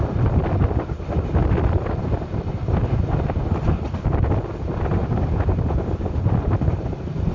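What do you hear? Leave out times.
Wind buffeting the microphone held out of a moving passenger train, over the steady rumble of the coaches running along the track. The wind noise comes and goes in gusts.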